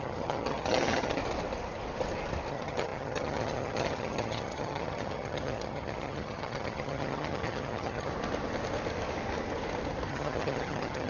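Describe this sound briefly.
Steady city street noise.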